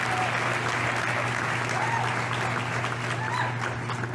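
Large crowd applauding, the clapping slowly dying down toward the end, with a few faint voices calling out in it.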